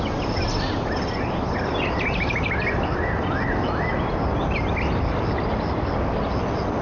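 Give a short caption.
Outdoor ambience: a steady rushing noise bed with birds chirping in short repeated calls and a continuous high-pitched insect trill.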